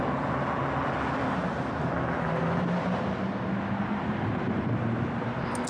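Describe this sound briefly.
Ford F-150 pickup driving slowly.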